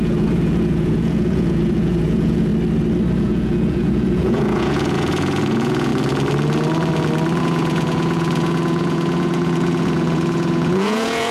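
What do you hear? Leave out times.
Two drag-racing motorcycles, one a Suzuki Hayabusa, idling on the starting line.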